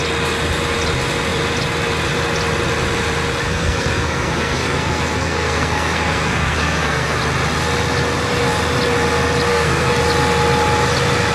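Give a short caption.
Farm tractor's diesel engine running steadily under load while pulling a disc plow through dry stubble.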